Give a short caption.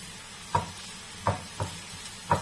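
Sliced mushrooms frying in oil in a frying pan.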